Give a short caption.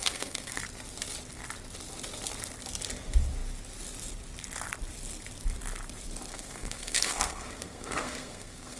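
Dry soap being crushed and crumbled by hand: a continuous, irregular crackling and crunching, with a few louder crunches in the latter part.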